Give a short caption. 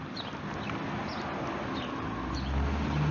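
Domestic cat chewing a vole, short wet crunches and clicks as it bites through bone.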